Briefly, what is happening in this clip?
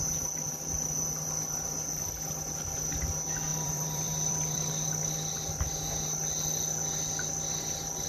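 Dikmaksan DMS 2500 cold screw oil press running on safflower seed: its electric gear motor hums steadily under a constant high-pitched whine, with faint crackles and clicks from the pressing.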